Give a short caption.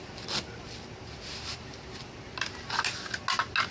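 Flat hand trowel scraping and smoothing the surface of wet sand-cement mortar, in short irregular strokes with occasional sharp clicks.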